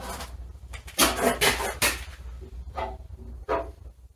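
Body-filler spreader scraping two-part putty across a car fender in a handful of short strokes, the loudest about a second in.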